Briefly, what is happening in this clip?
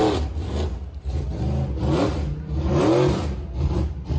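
A rock bouncer's engine revving hard in short repeated bursts as it claws up a steep rock climb.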